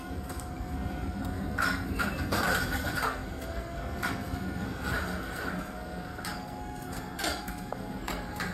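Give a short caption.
Strong storm wind buffeting a vehicle.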